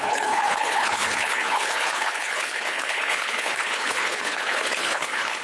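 Audience applauding, a dense steady clapping from many hands.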